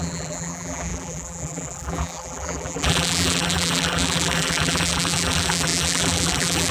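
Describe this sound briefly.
Insects calling in two steady high-pitched tones over a faint rustle.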